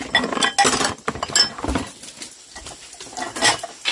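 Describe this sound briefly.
Ceramic bowls clinking and clattering as they are stacked by hand in a plastic basin.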